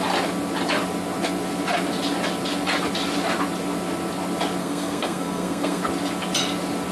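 Tissue paper being unwrapped by hand from a small plastic pot: scattered soft crinkles and small clicks at irregular intervals, over a faint steady hum.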